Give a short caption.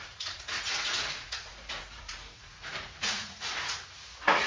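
Hands handling a bicycle handlebar phone holder close to the microphone.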